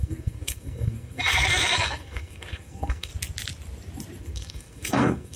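An animal's single cry, under a second long, about one and a half seconds in, with a bleat-like pitched tone. A short, loud scuffing noise comes near the end.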